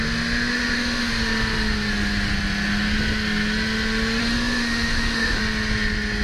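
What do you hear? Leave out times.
Snowmobile engine running under throttle on the move.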